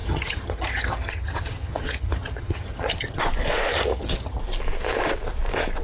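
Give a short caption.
A person biting into, tearing and chewing steamed chicken leg meat close to the microphone, a steady string of bites and chewing sounds over a low hum.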